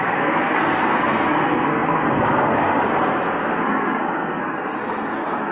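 Outdoor town ambience: a steady rush of noise that swells a little about halfway through, then eases off.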